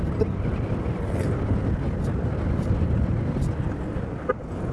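Yamaha NMAX 2020 scooter riding steadily at about 60 km/h: its single-cylinder engine running under wind and road noise.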